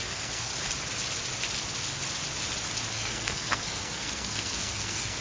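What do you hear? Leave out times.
A steady hiss like falling rain.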